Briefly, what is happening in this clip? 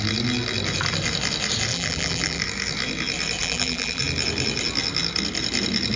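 Several chak-pur, the ridged metal sand funnels of Tibetan sand-mandala making, being rubbed with metal rods. The result is a fine, rapid, steady rasping, the vibration that makes the coloured sand trickle out onto the mandala.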